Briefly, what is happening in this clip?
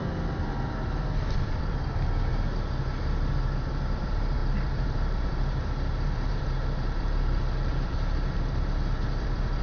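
VDL Ambassador 200 city bus heard from inside the cabin, its engine and drivetrain making a noise called very bad.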